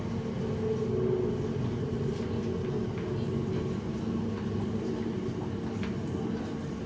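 Elizabeth line Class 345 train heard from inside the carriage as it pulls into a station platform and slows: a steady low running rumble with a faint motor hum.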